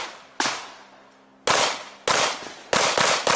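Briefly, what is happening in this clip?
Pistol shots.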